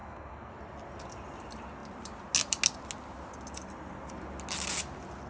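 Vinyl wrap film being handled at a car's window trim, giving a few sharp crackles and then a louder crinkling rasp near the end, over a steady low background noise.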